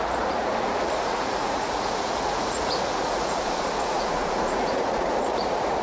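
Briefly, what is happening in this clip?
Steady outdoor hiss.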